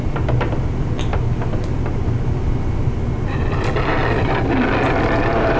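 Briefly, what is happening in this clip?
The film's soundtrack heard faintly over a steady low hum.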